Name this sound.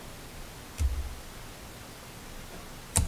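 computer keyboard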